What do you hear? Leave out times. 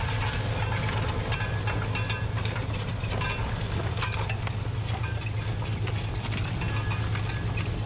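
Fendt 936 Vario's 9.0-litre six-cylinder diesel running steadily under load, pulling an Amazone Cayros reversible plough, with the hiss and clatter of the plough bodies cutting through the soil over the low engine hum.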